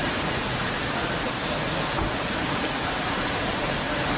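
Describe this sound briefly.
Steady background noise of an airport terminal entrance, with no distinct event standing out.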